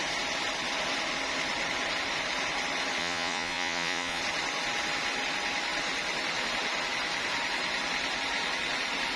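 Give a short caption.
Home-built band sawmill running and sawing through a hard teak log: a steady, continuous machine noise of blade and motor with a faint steady tone.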